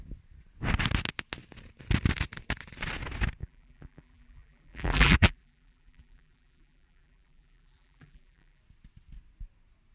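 Rustling, rubbing noise from a hand-held phone being moved about, in several loud stretches over the first five or six seconds, then only a few faint ticks.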